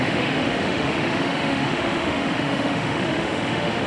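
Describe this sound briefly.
Jet airliner engines running steadily at low power as airliners taxi and roll.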